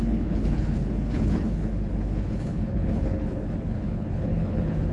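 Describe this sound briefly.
Double-decker bus under way, heard from its upper deck: a steady low engine and road rumble with a constant hum and a few light rattles.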